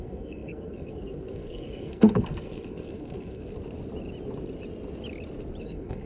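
Small skiff drifting on calm water: a steady low wash of water and wind, with a single sharp knock about two seconds in.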